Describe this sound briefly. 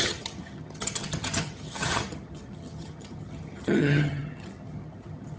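A deck of Divine Masters Oracle cards being shuffled by hand in three bursts of riffling and flicking card edges.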